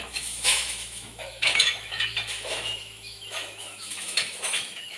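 Metal tools and parts clinking and knocking against steel, several sharp clinks at irregular intervals over a low hum that fades out about halfway through.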